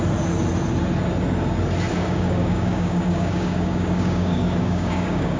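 GVB passenger ferry's engine running steadily underway, a loud, even low drone with a constant hum, heard from inside the passenger cabin.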